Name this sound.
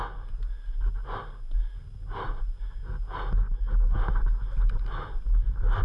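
breathing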